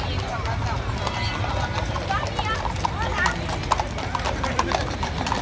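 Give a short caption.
Horseshoes clip-clopping on the paved street as draught horses pull decorated carts past, a quick irregular run of hoof strikes, over the chatter of a crowd.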